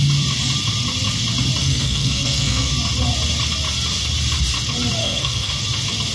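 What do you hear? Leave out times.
Steady faint hiss of room tone, with no distinct strokes or knocks standing out.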